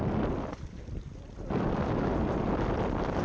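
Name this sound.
wind noise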